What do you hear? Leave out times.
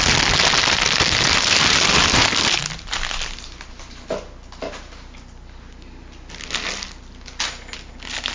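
Plastic bags of diamond-painting drills crinkling as they are handled and laid out.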